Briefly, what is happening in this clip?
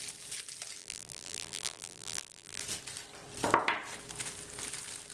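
Plastic bubble-wrap packaging crinkling and rustling as it is unwrapped by hand, with small clicks of the batteries being handled.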